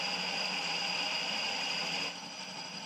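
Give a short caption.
A milling machine's spindle drives a long twist drill down into a small cylinder top casting: a steady machine run with several steady tones.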